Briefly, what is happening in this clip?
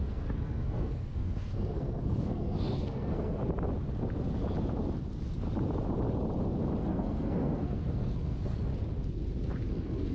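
Wind rushing over a body-worn camera's microphone during a downhill ski run.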